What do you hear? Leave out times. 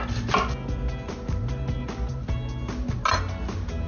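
Chef's knife slicing red onion and knocking on a wooden cutting board.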